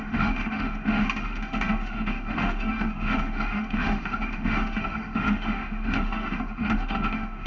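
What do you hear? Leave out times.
Hesston 4590 small square baler running close up, its pickup and packer feeding hay with a steady mechanical clatter and a regular beat of clicks.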